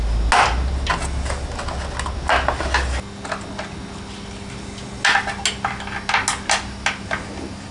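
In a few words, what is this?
engine cover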